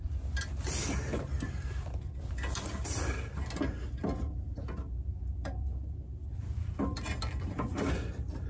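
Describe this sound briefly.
Pliers and loose brake hardware clicking and knocking in short, scattered metal-on-metal taps as a parking brake cable clip and rear brake caliper are worked free. Cloth rubs close by, over a steady low rumble.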